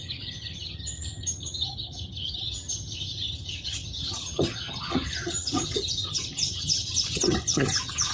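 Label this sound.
wildlife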